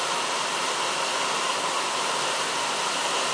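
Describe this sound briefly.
Optimus 8R petrol stove's burner running with a steady hiss as the vaporised fuel burns.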